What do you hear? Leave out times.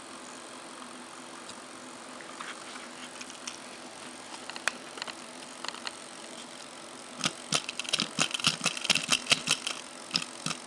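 A steady hum with a few pitched tones throughout.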